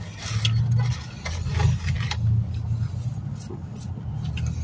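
Soft clicks and rustles of hands picking fast-food nuggets and fries out of cardboard boxes, over a low steady hum.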